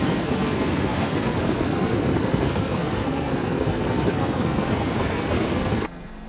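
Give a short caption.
Heavy rainstorm.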